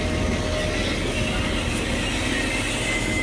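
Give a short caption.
Refrigerant recovery machine running steadily, a low hum with a hiss over it. It is pumping liquid refrigerant from a recovery cylinder into a chiller's liquid line to charge the system.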